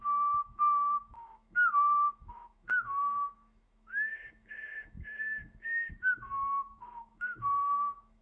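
A person whistling a tune of about fifteen breathy notes, mostly held on one or two pitches, with a few short upward slides into the notes. The whistling stops near the end.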